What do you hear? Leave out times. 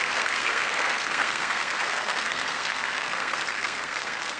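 Audience applauding.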